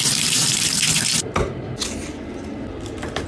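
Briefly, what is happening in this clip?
Water running from a bathtub faucet in stretches while a tub and its drain are cleaned, with three sharp knocks.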